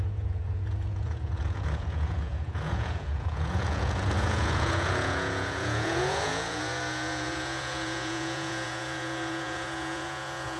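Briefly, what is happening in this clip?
High-powered pulling pickup truck's engine under full load dragging a weight-transfer sled: a heavy rumble.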